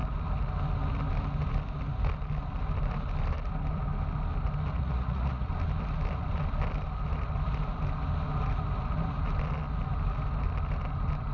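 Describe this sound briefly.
Wind rushing over a bike-mounted action camera's microphone during a fast road-bike descent, with steady road rumble.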